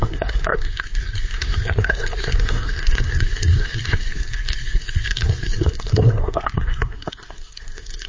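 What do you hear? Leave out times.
Water gurgling and sloshing around an action camera in the water, with many small knocks and clicks.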